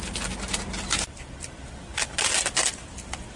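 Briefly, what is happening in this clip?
Prairie dogs biting and crunching puffed rice cakes: sharp, irregular crisp crunches and clicks, sometimes several in quick succession, with pauses between.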